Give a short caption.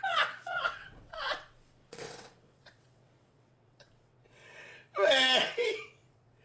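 A man laughing hard in helpless bouts.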